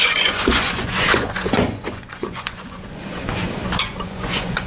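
Metal spoon stirring a potato-starch mixture in a small steel saucepan, scraping and clinking sharply against the pan several times at irregular intervals, the loudest clink a little under two seconds in.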